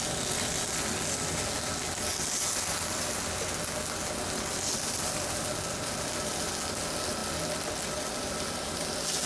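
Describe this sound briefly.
Semolina-coated brinjal slices sizzling in hot oil on an iron tawa as they are laid down one by one; the sizzle swells in several short surges as new slices go in.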